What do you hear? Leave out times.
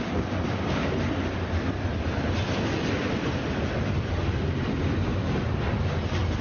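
Double-stack intermodal freight train's container cars rolling past at close range: a steady loud rumble of steel wheels on rail, with a continuous run of clicks as the wheels pass over the track.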